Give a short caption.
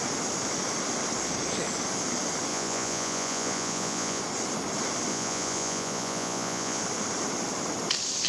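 Gas canister camping stove burning steadily under a pot of water, a continuous hiss.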